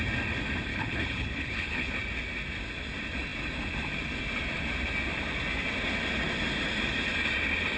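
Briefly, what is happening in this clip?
Freight train cars rolling past at trackside: continuous steel wheel-on-rail rolling noise, a low rumble with a steady higher ring, as covered hoppers, boxcars and empty center-beam flatcars go by.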